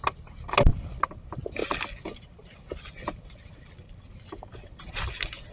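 Dry fallen leaves rustling and crackling underfoot, with scattered clicks and one sharp knock about half a second in.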